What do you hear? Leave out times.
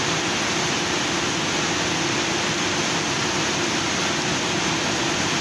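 Steady loud din of running textile-mill machinery, with a low hum under a wide hiss.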